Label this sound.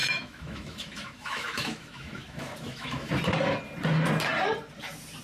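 hand blender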